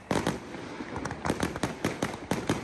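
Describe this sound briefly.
Fireworks display.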